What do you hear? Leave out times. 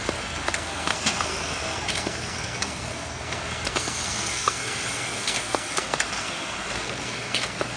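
Automatic buttonhole sewing machine with indexer running: a steady low machine hum with frequent short clicks and clacks from its mechanism.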